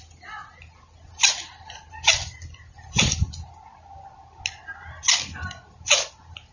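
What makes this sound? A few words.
ferro rod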